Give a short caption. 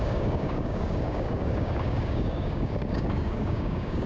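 Steady wind and road noise on a handlebar-mounted camera during a road-bike ride in traffic.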